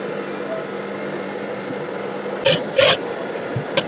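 A faint steady hum in a quiet room, then two short rustles about three seconds in as fabric pieces are handled.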